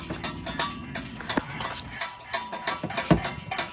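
A wrench working the nut on an exhaust pipe flange bolt: a run of light metal clicks, about four or five a second, broken by a few heavier metallic knocks.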